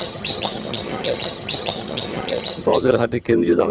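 A bird calling in a rapid, even series of short, high, falling chirps, about six a second, over a steady high insect drone, for roughly the first three seconds. A man's voice comes in near the end.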